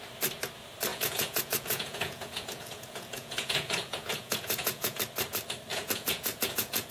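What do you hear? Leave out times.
Rapid tapping on the controller chips of a Commodore Amiga A500 keyboard.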